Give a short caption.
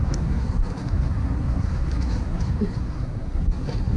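Steady low outdoor rumble, like wind and distant traffic.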